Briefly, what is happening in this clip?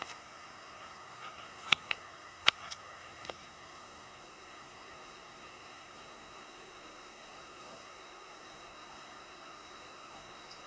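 A cat rummaging in an open handbag: a handful of sharp little clicks and faint rustles over a steady electrical hum.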